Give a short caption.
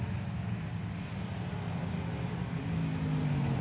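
A pack of dirt-track sportsman race cars with V8 engines running hard around the oval, several engines heard at once.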